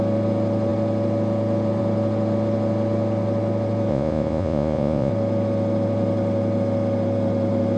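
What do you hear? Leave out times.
Honda CB650R's inline-four engine on its stock exhaust, running at steady, almost unchanging revs with a constant hum and only a slight drift in pitch.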